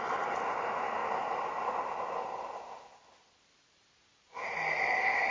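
A man's slow, deep, audible breathing: a long inhale of about three seconds, a held pause of over a second with nothing heard, then a long exhale starting near the end.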